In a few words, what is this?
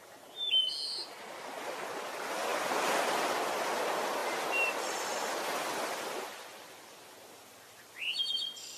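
ocean waves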